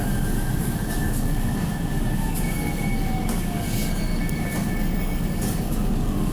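Interior sound of a JR Central 313 series 2600 electric multiple unit: a steady low rumble with a faint falling whine about two seconds in and a few light clicks.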